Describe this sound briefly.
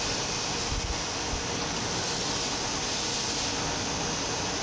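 Steady, even hiss of background noise.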